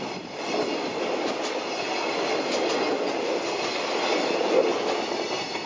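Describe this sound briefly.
Long freight train of loaded container flatcars rolling past.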